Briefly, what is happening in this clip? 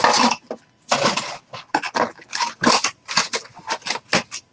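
Hard plastic card cases and cardboard boxes being handled on a table: a run of irregular clicks, taps and scrapes, with short rustles of cardboard.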